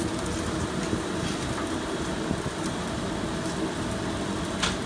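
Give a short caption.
Steady hum and rush of restaurant kitchen equipment, with a low tone running through it and a few sharp clicks.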